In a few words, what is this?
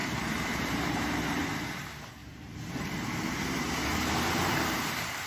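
SUV engine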